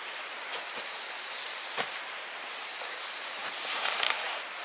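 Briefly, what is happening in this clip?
Steady high-pitched chorus of tropical forest insects.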